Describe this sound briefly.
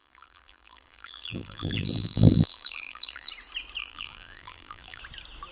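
Many small birds chirping and twittering, fading in from near silence.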